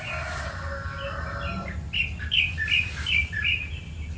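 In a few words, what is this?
bird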